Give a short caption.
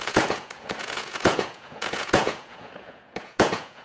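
A 64-shot, 20 mm-calibre firework cake (Klasek Best Price Wild Fire) firing shot after shot.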